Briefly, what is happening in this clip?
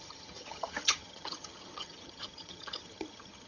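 A person chewing food with soft wet mouth clicks.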